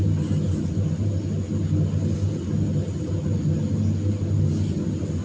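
A steady low electrical or motor hum in the room, with a faint click near the end.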